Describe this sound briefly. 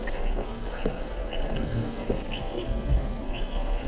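Night insect chorus in the bush: crickets trilling in a steady, high, evenly pulsing drone, with a low hum beneath and a few faint chirps.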